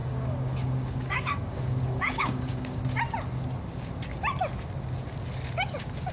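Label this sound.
dog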